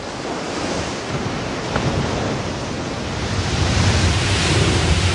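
Ocean surf breaking against a rocky shore: a steady rushing wash that grows louder and deeper near the end.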